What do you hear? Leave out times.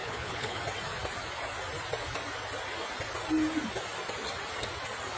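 A steady rushing hiss like running water.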